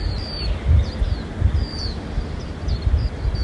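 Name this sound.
birds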